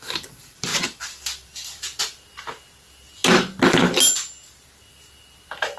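Hand tools handled on a workbench during disassembly of a hedge trimmer: a few light clicks, then a loud cluster of ringing metal clinks about three and a half seconds in as a screwdriver is set down on the bench.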